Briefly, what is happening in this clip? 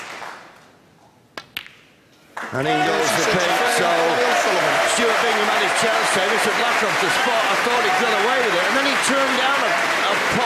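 Snooker audience applauding in three bursts, with a single sharp ball click just before the first. The last burst is longer and louder.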